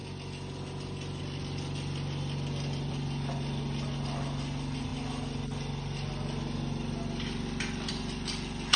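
A steady low machine hum that swells slightly and drifts in pitch, with two sharp knocks half a second apart near the end, the second trailing off in a brief rattling hiss.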